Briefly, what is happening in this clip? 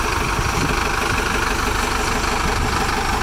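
Four-cylinder Cummins 4BT turbo diesel idling steadily.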